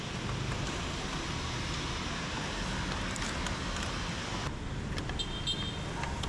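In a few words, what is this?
traffic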